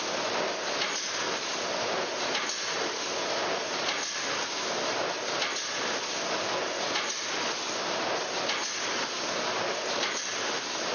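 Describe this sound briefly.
Smart Weigh horizontal pouch packing machine running: a steady clatter of rapid mechanical clicks.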